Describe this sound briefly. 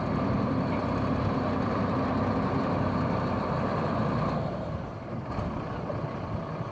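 Cummins 8.3-litre six-cylinder turbo diesel in a 1995 Ford L8000 dump truck, running.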